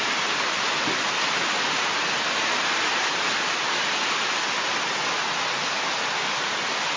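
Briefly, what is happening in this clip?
A loud, steady, even hiss of rushing noise that covers everything else.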